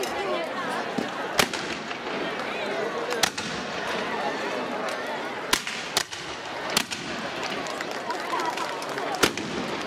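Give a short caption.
Shotguns fired at a burning rag-doll effigy.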